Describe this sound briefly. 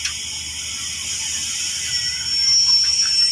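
Passenger coaches of a departing train rolling slowly past: a steady low rumble with wheels clicking over rail joints.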